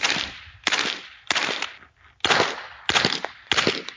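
Suppressed 9mm MP5K-pattern submachine guns, an MP5K with a Mega 9K can and an integrally suppressed MP5 SDK, fired in turn in single shots about two-thirds of a second apart. Each shot is a short sharp report with a trailing echo. There are seven shots, with a slightly longer gap about two seconds in where one shooter stops and the other starts.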